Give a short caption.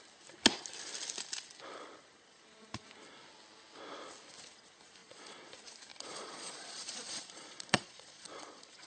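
Axe chopping at poplar roots in the ground: about six sharp, separate strikes at uneven intervals, two of them louder than the rest.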